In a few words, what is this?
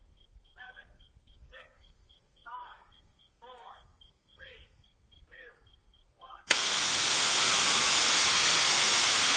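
rocket motor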